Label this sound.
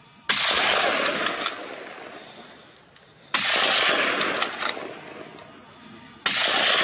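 gunshot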